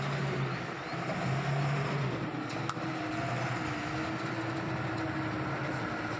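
Ashok Leyland 3718 10x2 cargo truck's diesel engine running steadily as the truck rolls slowly up toward the listener at low speed.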